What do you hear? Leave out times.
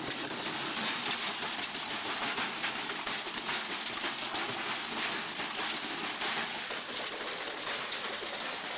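Front-loading washing machine with a stone in its drum, running and tearing itself apart: a loud, continuous clatter and banging of the loaded drum and loose metal casing.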